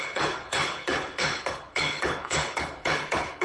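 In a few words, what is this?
hammer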